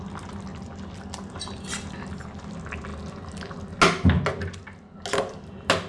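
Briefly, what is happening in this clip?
Kuruma gravy simmering with faint wet bubbling and plopping as coconut paste goes into the pot.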